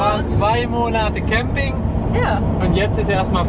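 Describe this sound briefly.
A Volkswagen camper van driving: steady engine and road rumble heard inside the cabin, under two people talking.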